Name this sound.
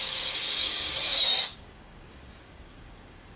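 power drill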